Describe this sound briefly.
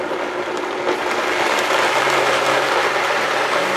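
Blender running, puréeing dates, non-dairy milk and vanilla until smooth.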